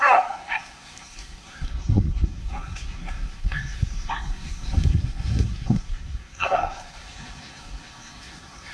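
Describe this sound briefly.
Rabbit hounds baying while trailing a rabbit.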